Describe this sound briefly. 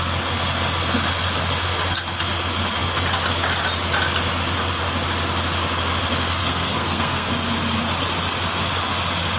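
Diesel engines of a crawler bulldozer and a single-drum vibratory road roller running steadily while they work earth, a constant low drone.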